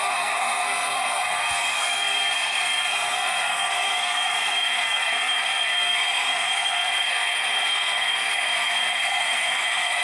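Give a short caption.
Hoover Blade+ cordless stick vacuum with a crevice tool running steadily over carpet: a constant rush of air with a steady high motor whine on top.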